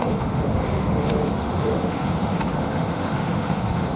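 A pigeon cooing, a few short coos that rise and fall in pitch during the first two seconds, over a steady low rumble.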